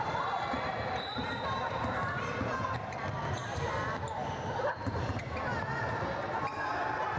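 Basketball bouncing on a gym court floor during a game, with scattered sharp impacts, under players and spectators calling out in a large gym.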